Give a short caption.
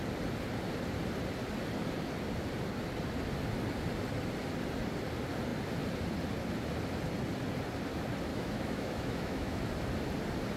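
Steady, unbroken rush of flowing river water.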